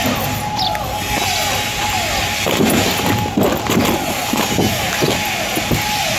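Drum concrete mixer running, a steady mechanical whine that dips in pitch about twice a second. From about two and a half seconds in, irregular footsteps crunch on gravel and sheeting, with a short hiss near the end.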